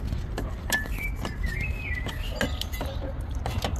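Scattered clicks and knocks of a socket wrench working a spark plug loose from a Volvo 940 engine, one knock louder than the rest a little after halfway. A wavering high chirp sounds for about a second near the start.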